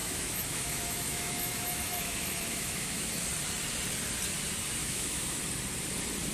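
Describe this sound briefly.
Road traffic of motorcycles and cars passing over a level crossing, a steady run of engines and tyres.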